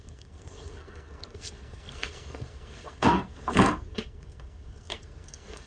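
A few light knocks and clicks over a low, steady room hum, the two loudest coming about half a second apart a little past halfway.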